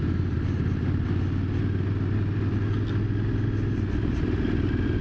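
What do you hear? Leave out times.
Aprilia Caponord 1200 Rally's V-twin engine running at a steady, low cruising speed, mixed with a steady wind rumble on the helmet-mounted camera.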